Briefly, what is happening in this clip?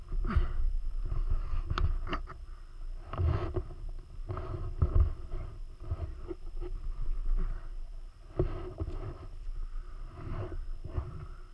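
Close, uneven handling and scuffing noises with laboured breathing on a helmet-mounted camera, as a fallen dirt bike is wrestled about on grass, with rumble from wind and movement on the microphone. Scattered sharp clicks and knocks run through it. No engine is running.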